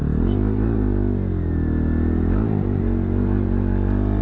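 Motorcycle engine running under the rider while riding in traffic. The engine note dips and rises again a couple of times as the throttle eases off and opens.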